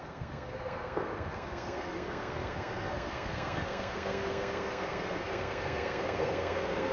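New engine oil pouring from a plastic bottle into a Toyota engine's oil filler opening without a funnel: a steady stream of liquid that grows slightly louder toward the end.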